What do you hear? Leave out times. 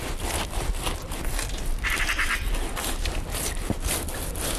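Kitchen knife cutting and scraping steamed meat off a leg-of-lamb bone: a series of short cuts and scrapes.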